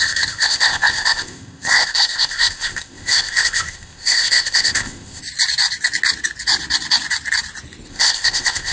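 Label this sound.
knife scraping glass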